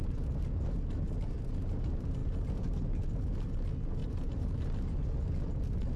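Car driving on a dirt road, heard from inside the cabin: a loud, steady rumble of tyres and suspension over the rough surface, with faint ticks and rattles scattered through it.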